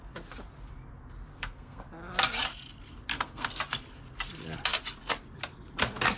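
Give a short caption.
Metal clatter from the sheet-metal chassis and circuit board of a dismantled Xbox 360 being handled.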